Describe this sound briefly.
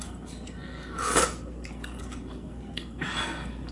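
Close-miked chewing of soft food, with many small wet mouth clicks and a few louder short sounds.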